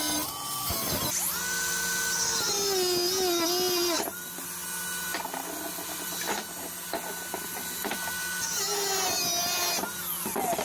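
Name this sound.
angle grinder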